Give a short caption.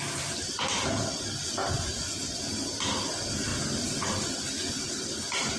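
Beef and sauce simmering in a frying pan covered with a plate over a gas flame: a steady bubbling hiss.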